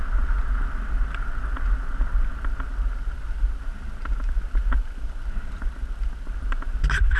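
Wind rumbling over the microphone of a camera on a road bike at speed, with a faint hiss of tyres on asphalt. Near the end the wind buffeting turns into louder rapid gusts.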